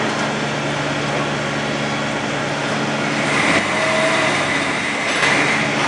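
Steady hum of a fume extractor. About three and a half seconds in, a higher-pitched hum joins it while the resistance-soldering unit's current heats the ferrule.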